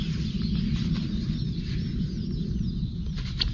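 Small woodland birds chirping and trilling in quick, overlapping phrases over a steady low rumble, with one sharp click about three and a half seconds in.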